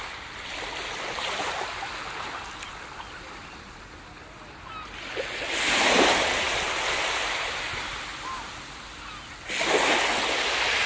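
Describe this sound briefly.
Ocean surf.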